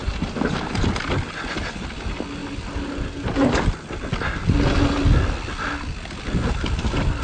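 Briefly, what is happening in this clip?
Electric mountain bike ridden fast down a rooty dirt forest trail: tyres rolling and skidding over dirt, with the bike knocking and rattling over roots and bumps. A low rumble of wind buffets the microphone throughout.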